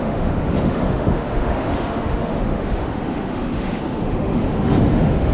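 Wind buffeting the microphone over steady ocean surf breaking on the beach: a dense, even rumble and hiss.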